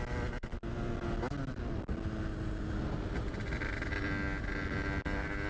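Small two-stroke dirt bike engine (HM with a TPR 86 cylinder kit) running under the rider, with wind rumbling on the helmet microphone. The engine note falls away about one and a half seconds in, then rises steadily from about four seconds in as the bike accelerates away.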